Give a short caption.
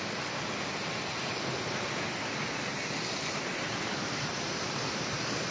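Small waterfall pouring off a rock ledge into a pool below: a steady rush of falling water.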